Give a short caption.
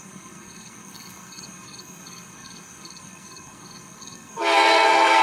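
CSX freight locomotive's air horn sounding the grade-crossing signal, two long blasts, a short one and a last one, a chord of several tones. The last blast runs into the loud rumble and roar of the locomotive and autorack cars passing close by. Before the horn, faint steady insect chirping.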